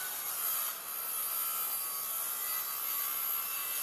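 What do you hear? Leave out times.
Evolution R185CMS-Li 18 V cordless sliding mitre saw with its multipurpose blade starting up with a rising whine and cutting through wood.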